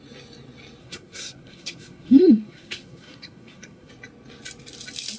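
Close-miked eating of fried rice vermicelli: a noodle slurp at the start, then scattered wet chewing clicks and smacks. About halfway through comes a short, loud hummed 'mm' that rises and falls in pitch. Near the end there is a rustling as fingers pick through the noodles.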